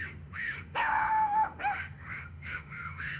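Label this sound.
dog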